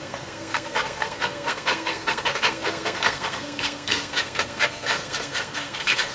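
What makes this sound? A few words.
card scraping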